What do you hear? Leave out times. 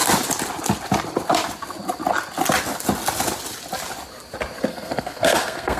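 Cardboard trading-card box being torn open and its foil card packs slid out and handled: irregular crinkling, tearing and rustling of cardboard and foil wrappers.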